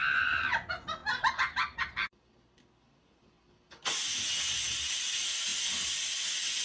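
An electric pressure rice cooker venting steam through its release valve with a loud, steady hiss that starts suddenly about three and a half seconds in. Before it, a person laughing, then a short near-silent gap.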